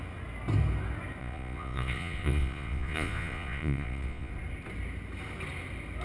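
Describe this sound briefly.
Echoing hall ambience of an indoor sand volleyball game, with distant players' voices.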